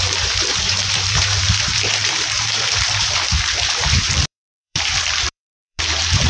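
Flowing, splashing water at a natural pool: a steady rushing hiss with a low rumble underneath. About halfway through, the sound starts cutting out to dead silence, three times, with short bursts of the same rush in between.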